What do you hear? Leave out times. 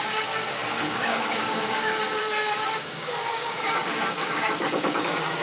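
Wooden stick scraping filler mixture out of a bowl.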